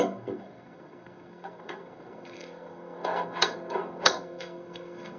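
Sharp metallic clicks and taps as the fuel line fittings and carburetor linkage of a Ford Model A engine are handled by hand, a few near the start and a quick cluster about three and a half seconds in, over a steady low hum.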